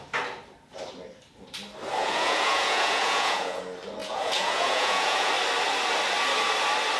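Handheld hair blow dryer switched on about one and a half seconds in after a few light knocks, its motor whine rising as it spins up, then blowing steadily with a brief dip around three and a half seconds in.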